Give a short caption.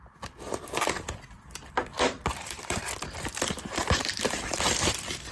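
Plastic wrap on a cardboard trading-card box being slit with a small cutter and torn off, crinkling and crackling with many sharp clicks.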